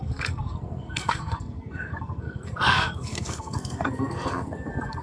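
Water dripping and splashing in scattered small sounds over a steady low rumble, with one louder splash about two and a half seconds in.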